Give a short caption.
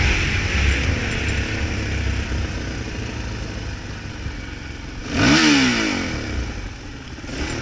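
Suzuki DRZ400E's single-cylinder four-stroke engine under load riding off-road, its pitch rising and falling with the throttle.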